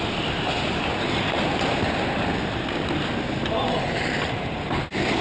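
Ice hockey play around the net: skate blades scraping the ice, sharp clacks of sticks and puck, and players calling out. The sound cuts out briefly near the end.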